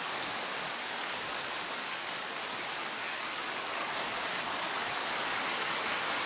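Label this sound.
model jet engine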